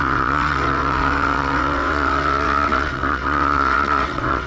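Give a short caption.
Dirt bike engine revving up and down without pause as it rides a rough, muddy single-track, with a few sharp knocks along the way.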